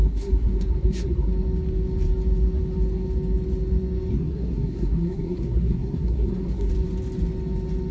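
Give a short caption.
Cabin noise of an Airbus A320 taxiing on the ground: a steady low rumble from the engines and the wheels rolling over the concrete, with a constant engine hum.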